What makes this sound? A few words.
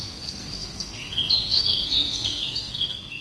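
songbird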